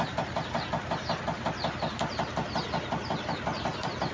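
Steady, fast, evenly pulsing mechanical sound, of the kind a small engine makes idling.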